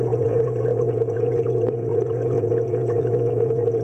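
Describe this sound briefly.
Steady underwater hum of a swimming pool, with a constant low drone and water noise heard through a submerged microphone.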